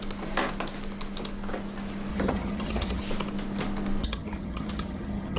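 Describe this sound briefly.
Typing on a laptop keyboard: quick, irregular key clicks, over a steady low hum.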